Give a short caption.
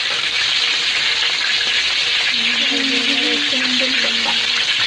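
Rellenong bangus (stuffed milkfish) frying in hot oil in a pan: a steady sizzle thick with fine crackling spatters throughout.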